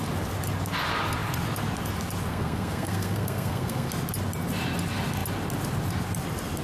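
Metal knitting needles clicking faintly and irregularly as stitches are worked, with a brief rustle of yarn and hands about half a second in, over a low steady hum.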